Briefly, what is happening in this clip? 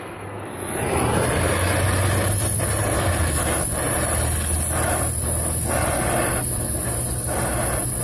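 Oxy-fuel brazing torch burning steadily with an even rushing hiss as it heats a copper refrigerant line joint on a compressor.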